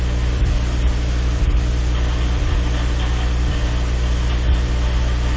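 A steady low hum with a stack of evenly spaced overtones, unchanging throughout.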